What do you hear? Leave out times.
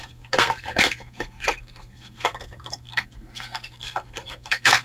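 Irregular plastic clicks, crinkling and tearing as a new bottle of tacky craft glue is opened and its cap worked.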